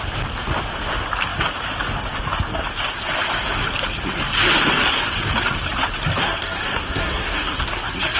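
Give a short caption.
Water splashing as a swamped fishing boat is bailed by hand with a bucket.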